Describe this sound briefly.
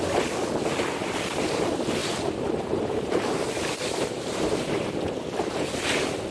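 Small aluminium boat under way through choppy sea: heavy wind buffeting the microphone over a steady motor drone.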